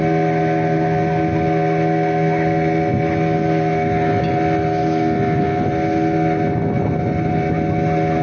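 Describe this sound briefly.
Boat engine running at a steady speed, a constant drone.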